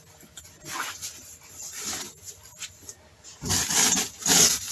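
Hands sweeping and smoothing a bed sheet, the fabric swishing in a few short strokes, the loudest two about three and a half and four and a half seconds in.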